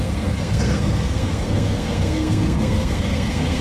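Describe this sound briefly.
Osaka Monorail 2000 series car heard from inside, running on its rubber tyres along the concrete track beam.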